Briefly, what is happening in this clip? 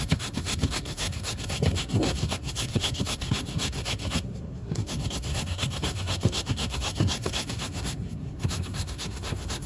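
A peeled English cucumber is being grated on a flat metal hand grater. It makes a fast run of rasping back-and-forth strokes, with two brief pauses.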